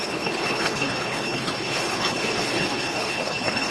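Outdoor ambience: a steady high-pitched drone over a low background hiss, with a few faint clicks.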